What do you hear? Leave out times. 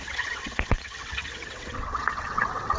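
Water in a swimming pool heard through an underwater camera as dogs paddle past: muffled gurgling and churning.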